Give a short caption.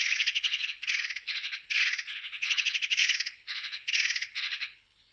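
Eurasian magpie chattering.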